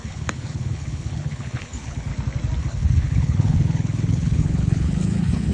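A low, fast-pulsing engine drone, like a small motor or motorcycle running nearby, getting louder about halfway through.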